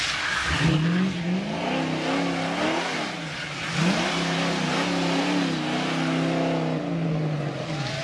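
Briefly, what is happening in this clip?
A 640-horsepower stunt car doing donuts on wet pavement: its engine revs up and falls back over and over while the tyres squeal and skid.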